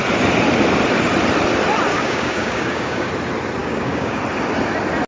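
Sea surf breaking and washing up onto a sandy beach, a steady rushing wash of waves. It cuts off suddenly about five seconds in.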